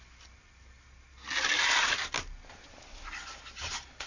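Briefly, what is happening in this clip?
Sheet-metal blank and wooden form block being handled on a steel workbench.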